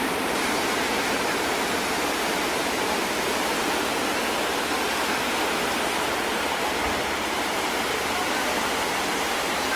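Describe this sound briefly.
Steady rushing of sea surf breaking and washing on a rocky shore.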